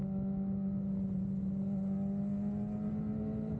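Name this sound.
motorcycle engine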